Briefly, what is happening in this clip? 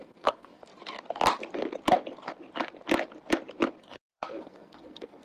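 Chalk coated in grey paste being bitten and chewed: many sharp, irregular crackles and snaps.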